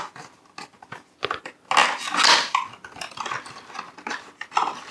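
Small cardboard model-car box being opened by hand and a plastic blister tray slid out of it: a string of short scrapes, rustles and clicks, loudest about two and a half seconds in.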